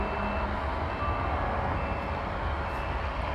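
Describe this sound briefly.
Street traffic running steadily.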